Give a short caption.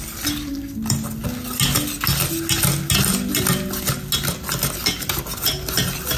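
Wire balloon whisk beating a thick pudding mixture in a stainless steel saucepan.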